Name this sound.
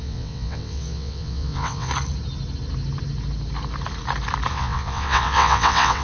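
fishing lures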